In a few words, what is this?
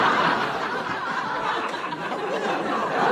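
audience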